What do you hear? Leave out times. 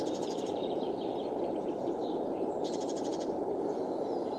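Small songbirds calling and chirping again and again in short notes.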